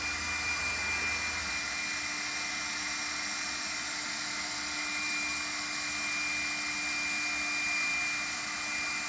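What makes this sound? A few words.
CNC router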